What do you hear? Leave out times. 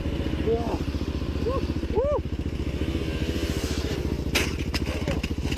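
Dirt bike engine running close up, with rapid steady firing pulses.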